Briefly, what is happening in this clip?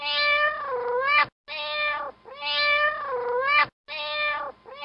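High-pitched animal calls that dip and rise in pitch, about three to a run.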